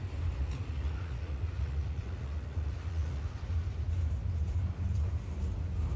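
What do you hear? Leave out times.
Double-stack intermodal freight train rolling past at close range: a steady low rumble of the passing cars, with a few faint clicks.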